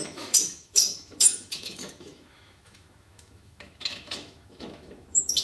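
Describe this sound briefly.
Sharpened steel mower blades of a Honda HRX217 clinking and clattering against each other and the blade holder as they are fitted under the deck, with scattered sharp clicks.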